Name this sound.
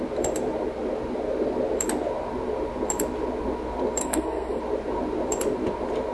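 computer mouse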